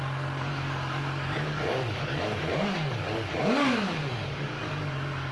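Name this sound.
motorcycle engine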